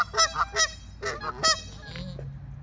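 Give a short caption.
A flock of Canada geese honking in quick, repeated calls.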